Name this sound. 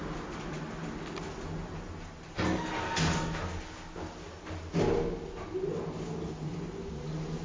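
elevator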